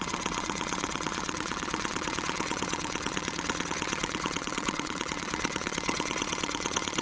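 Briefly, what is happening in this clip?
M12B miniature single-cylinder four-stroke model engine running with a fast, even firing beat.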